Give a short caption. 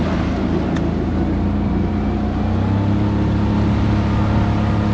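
Outboard motor on a fishing boat running.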